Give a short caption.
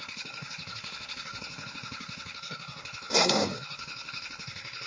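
Concrete block-making machine running, its motor giving a steady hum with a high whine.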